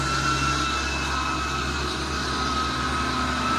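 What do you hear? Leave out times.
Heavy truck diesel engine running slowly, low and steady, with a steady high whine over it.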